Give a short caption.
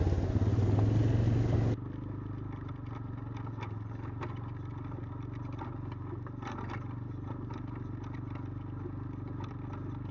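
ATV engine running steadily at low revs while riding a rocky trail, with light clatter from the machine over rocks. The sound is louder in two stretches, each ending abruptly.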